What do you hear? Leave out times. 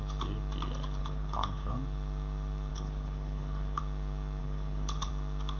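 Steady electrical mains hum, with scattered computer keyboard keystrokes as code is typed.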